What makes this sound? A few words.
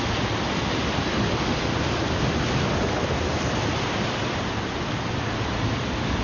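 ocean waves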